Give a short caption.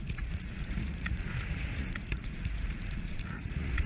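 Skis hissing and scraping over late-season snow on a downhill run, with scattered crackles as the edges bite. Under it, a low rumble of wind on the microphone.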